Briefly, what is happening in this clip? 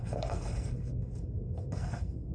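Ribbon being pulled off and stiff wrapping paper rustling and crinkling as a gift-wrapped box is handled, in several short bursts.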